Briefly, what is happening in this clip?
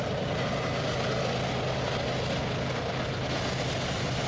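Norfolk Southern diesel locomotives hauling a coal train around a curve, their engines running with a steady low drone over the rumble of the cars.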